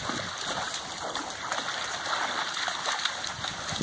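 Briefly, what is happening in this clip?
Dogs splashing and wading through shallow river water, over a steady rush of water.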